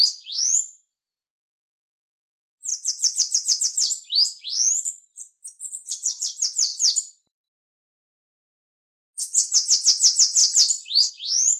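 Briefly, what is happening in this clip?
Bananaquit (Coereba flaveola) singing.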